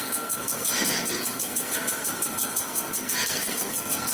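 A spice jar of dried basil shaken rapidly by hand: faint, even rattling taps, about five a second.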